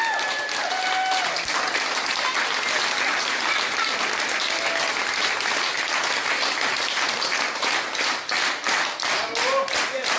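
Audience applauding. About seven and a half seconds in, the applause falls into rhythmic clapping in unison, with a few voices calling out over it near the end.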